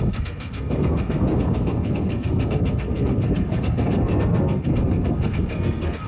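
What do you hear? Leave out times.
Miniature-gauge steam train running, with a rapid, regular beat over a continuous low rumble.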